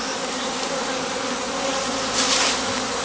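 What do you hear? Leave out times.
Many honeybees buzzing around the entrance of a wooden hive: a steady hum.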